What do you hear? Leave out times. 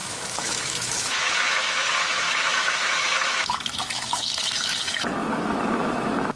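Flour-coated chicken legs deep-frying in hot oil.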